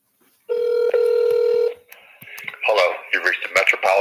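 Telephone line tone: a steady buzzing tone held for just over a second with a click partway through, then a voice starts speaking.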